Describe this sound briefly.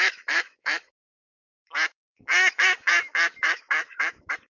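Mallard ducks quacking.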